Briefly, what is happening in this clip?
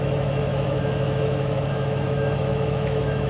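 Steady, loud machinery hum with a low drone and a higher steady tone, typical of shipboard engines and machinery on a vessel at sea.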